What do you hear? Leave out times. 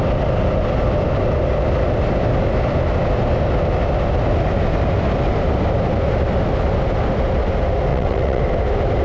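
Harley-Davidson Pan America's Revolution Max 1250 V-twin running at a steady pace while the bike is ridden, under a heavy, even low rumble of riding noise.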